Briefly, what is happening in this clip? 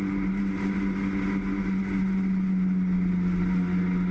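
Vintage race car's engine heard from inside the open cockpit, pulling hard at a steady pitch that slowly climbs.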